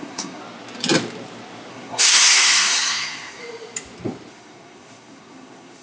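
A Seibu 2000-series electric train's compressed-air system letting out a sudden loud hiss that fades away over about a second and a half. A sharp click comes about a second before it, and two faint knocks follow.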